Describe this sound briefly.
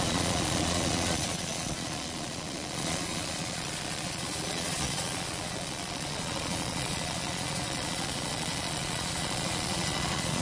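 Homemade band sawmill running steadily, its drive motor and blade giving a constant drone while it rips teak heartwood into beams.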